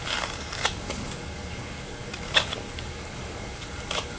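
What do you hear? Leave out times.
Carving knife with a ground-down Mora laminated carbon-steel blade slicing small chips off basswood. About six quiet, short cuts are scattered through the stretch.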